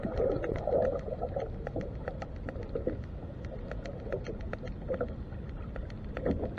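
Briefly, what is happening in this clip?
Underwater noise picked up by a submerged camera: a steady low hum with faint steady tones.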